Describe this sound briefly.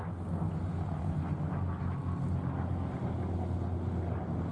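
Two P-51 Mustangs' V-12 piston engines droning steadily as the pair fly overhead in close formation.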